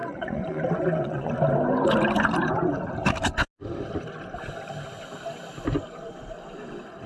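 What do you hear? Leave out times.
Scuba diver's exhaled regulator bubbles and water noise heard underwater.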